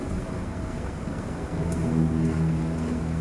when the evening falls, every day, the dog follows with its barking the church bells.
Pavia, Italy